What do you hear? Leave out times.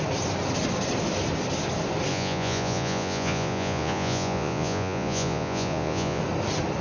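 Cloth rag rubbing cooking oil over the hot steel surface of a flat top griddle in repeated wiping strokes, laying down a thin seasoning coat.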